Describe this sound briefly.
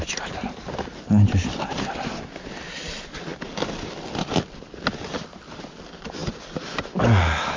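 Irregular rustling and crunching in dry fallen leaves, with scrapes and clicks as a bag of metal-detecting gear is handled and opened.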